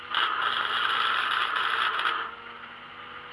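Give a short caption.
Arc welding a steel brace onto a grill leg.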